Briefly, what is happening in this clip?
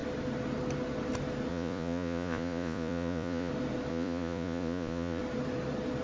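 Steady machine hum with a fixed tone, like a fan or small appliance running, and a few faint light clicks over it.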